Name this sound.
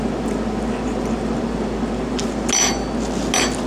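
tableware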